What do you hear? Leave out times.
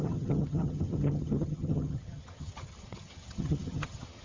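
Tranquilizer dart gun fired at an elephant.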